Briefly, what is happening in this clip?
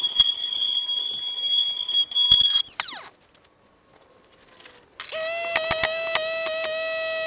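Corded electric power tool whining at high pitch in three runs with short pauses between them, its pitch wavering as it works; the last run is lower and carries rapid clicking.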